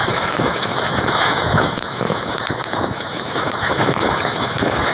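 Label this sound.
outdoor ambience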